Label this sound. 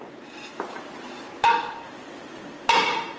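brake drum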